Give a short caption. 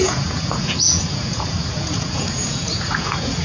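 Short high-pitched animal squeaks.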